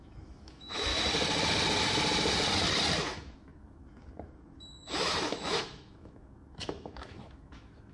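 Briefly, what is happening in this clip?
DeWalt cordless driver driving a hex screw through a roller-shade mounting bracket into the window frame.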